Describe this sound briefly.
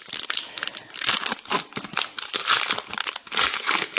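Foil hockey card pack wrapper crinkling and tearing as it is ripped open by hand.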